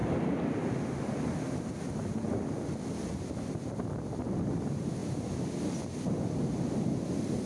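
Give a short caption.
Heavy rain pouring down in gusty wind, with the wind buffeting the microphone; a steady loud rush that swells and eases a little.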